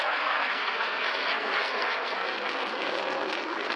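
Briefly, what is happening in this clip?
Jet noise of a Mitsubishi F-2 fighter's single F110 turbofan as the jet climbs away from the runway.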